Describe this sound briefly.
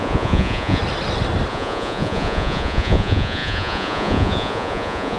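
Gusty wind on the microphone over the rush of rough surf.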